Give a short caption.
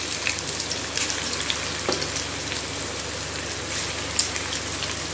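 Idli-batter bondas deep-frying in hot oil in a kadhai on a low flame: a steady crackling sizzle. It swells briefly a few times as fresh dollops of batter are dropped in by hand.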